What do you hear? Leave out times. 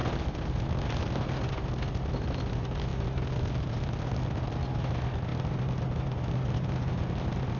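Boat engine running steadily under wind noise on the microphone.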